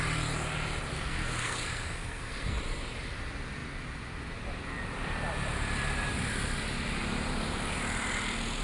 內埤路, Su'ao Township - walking on the Road
walking on the Road, Traffic Sound
Suao Township, 碼頭巷4號, 28 July